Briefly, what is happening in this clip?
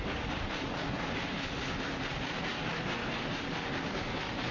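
Passenger train in motion, heard from inside a carriage at an open window: a steady rumble and clatter of wheels on the rails.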